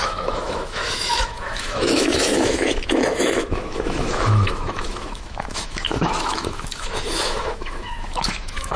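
Close-up eating sounds: wet chewing, sucking and smacking while meat is pulled off a goat head, in irregular bursts with a few sharp clicks.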